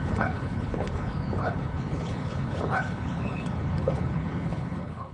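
Park ambience: a steady low rumble with short honking bird calls, about one a second, and a few higher chirps. The sound drops away suddenly just before the end.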